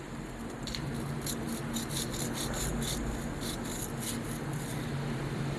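Common rail injector shim, held in a hand grinding tool, rubbed back and forth on a grinding plate: a click about half a second in, then quick rasping strokes, about four or five a second, that stop about four and a half seconds in.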